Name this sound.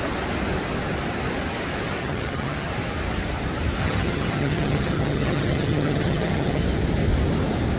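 ocean waves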